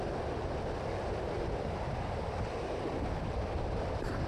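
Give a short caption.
Steady rush of churning tailwater below a hydroelectric dam, stirred up by water released through its running generators. A few brief faint clicks are scattered through it.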